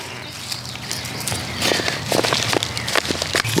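Gloved hands handling a plant in a plastic nursery pot and setting it into the soil and bark mulch: a run of short rustles, scrapes and taps starting about two seconds in, after a quieter start.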